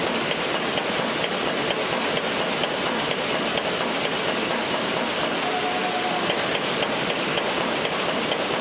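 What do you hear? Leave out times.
DESTA creasing machine running, creasing sheets in a multiple-crease run: a fast, steady mechanical clatter of rapid repeated strokes.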